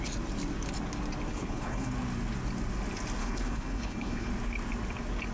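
Steady low vehicle rumble heard inside a car cabin, with faint scattered mouth clicks of a man chewing soggy chips.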